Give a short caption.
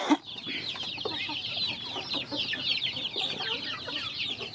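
A crowd of chicks and ducklings peeping all at once, a dense, high, continuous chatter of rapid chirps.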